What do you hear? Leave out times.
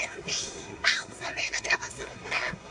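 A woman talking in short phrases over a steady rush of wind on the microphone and surf breaking on the shore.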